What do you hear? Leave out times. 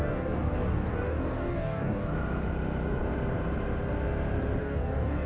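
Steady road and wind rumble from a vehicle travelling at speed, unchanging throughout.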